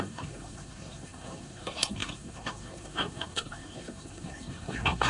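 Scattered small clicks and scrapes of a screwdriver and hands working at a VFD's screw terminal block, fitting crimped wire connectors into the power terminals. The clicks come in small clusters, busiest near the end.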